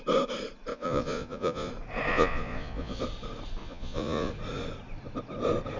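A man gasping and breathing hard in short, irregular bursts as he struggles while pinned down.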